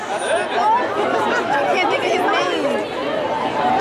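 Several people talking over one another: a crowd's chatter, with overlapping voices and no other sound standing out.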